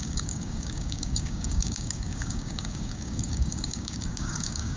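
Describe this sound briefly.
Bonfire of dry branches burning, with frequent irregular sharp crackles and pops from the burning wood over a steady low rumble.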